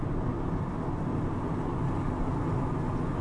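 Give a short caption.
Steady road and engine noise inside a car cruising at highway speed, as heard from a windscreen dashcam.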